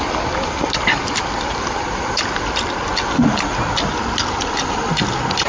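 Dogs eating peeled boiled eggs from a wicker basket: irregular sharp clicks and ticks of jaws and eggs knocking together, with two brief deeper mouth sounds, about three and five seconds in.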